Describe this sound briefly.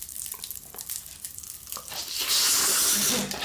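Close-miked eating sounds: wet chewing and mouth clicks on a pink gummy jelly.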